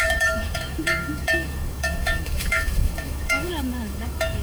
Lupane, Zimbabwe - On the way to the village borehole…
I’m joining Thembi and her sister fetching water from the local borehole. We walk for about 20 minutes through the bush before reaching the borehole….
The recordings are archived at: